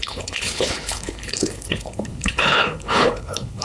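Close-miked chewing of a mouthful of black bean and spicy noodles, many small mouth clicks, with two brief airy rushes about two and a half and three seconds in.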